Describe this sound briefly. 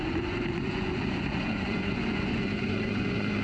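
Dirt-track race car's engine running hard under race load, heard from inside the cockpit. Its pitch climbs and drops again and again as the car laps the oval.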